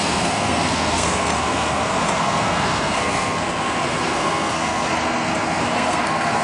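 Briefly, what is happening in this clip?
Heavy trucks of a convoy passing close by on a motorway, a steady rush of engine and tyre noise.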